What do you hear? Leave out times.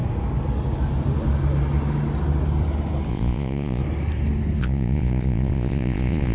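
Steady low hum of a vehicle engine running, with road traffic.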